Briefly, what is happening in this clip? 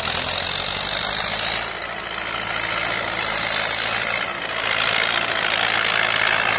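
Belarus MTZ-50 tractor's four-cylinder diesel engine running steadily under load while pulling a plough.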